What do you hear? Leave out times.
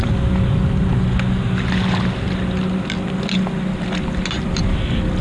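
Steady low engine drone with several held pitches. Scattered short clicks and light splashes come from a landing net being moved through the water.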